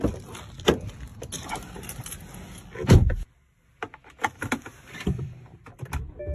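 Door handle clicks and a car door being opened on a BMW E90 3 Series sedan, then the door shut with a heavy thump about three seconds in. After a few more clicks inside the cabin, a steady low rumble and a steady tone start near the end as the car's N52 inline-six engine starts.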